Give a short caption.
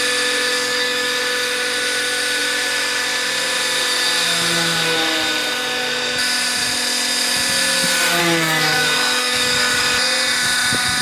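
Electric motor and propeller of a Ripmax Spitfire 600 EP radio-controlled model plane, whining steadily in flight.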